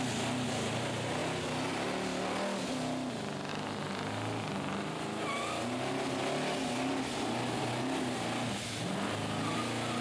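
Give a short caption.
A Chrysler Valiant's 1100 hp twin-turbo V8 is held at high revs through a long burnout, its rear wheels spinning on the pavement.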